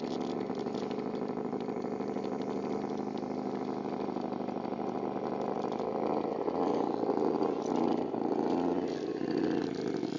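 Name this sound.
RC car motor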